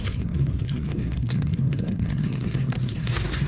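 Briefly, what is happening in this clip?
Irregular rustling and crinkling of the phone being handled and rubbing against clothing close to the microphone, over a steady low hum of building machinery.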